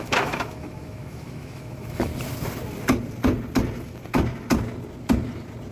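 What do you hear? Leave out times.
Heavy cleaver chopping through a roast duck onto a wooden chopping block.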